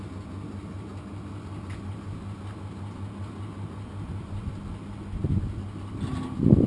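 A kindling splitter's 1 hp electric motor and flywheel running with a steady hum. About five seconds in, a burst of metal clanks and knocks comes as its bagging chute is swung down.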